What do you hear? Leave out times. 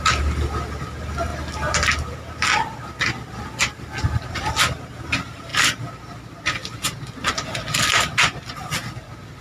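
Irregular short clicks and rustles, some in quick clusters, over a faint steady high tone and a low hum.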